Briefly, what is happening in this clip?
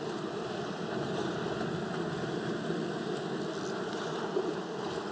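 An engine running steadily: a constant low hum under a noisy rush.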